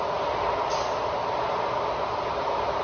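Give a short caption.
SMRT Kawasaki C751B metro train running at a steady speed, heard from inside the car: an even rumble of wheels and running gear with a steady mid-pitched hum.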